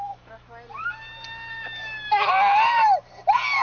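A small child crying while held still and given drops by mouth: a long, steady wail, then two louder cries that rise and fall in pitch.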